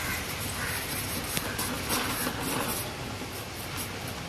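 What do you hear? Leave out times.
Steady hiss of a small gas welding torch flame playing on a motorcycle silencer pipe.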